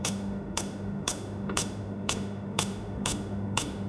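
A fire-starter rod scraped repeatedly with its steel striker, throwing sparks: eight quick, sharp scrapes at about two a second.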